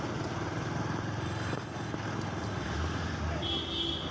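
Motorcycle riding along a road: steady engine and road noise with wind rushing over the microphone. A short high tone sounds for about half a second near the end.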